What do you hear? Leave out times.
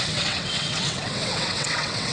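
Outdoor field-recording ambience: steady background noise with faint voices of people nearby.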